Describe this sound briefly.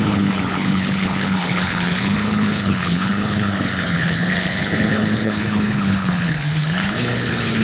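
A sports car engine idling and being given a series of short, light throttle blips, its pitch rising and falling several times.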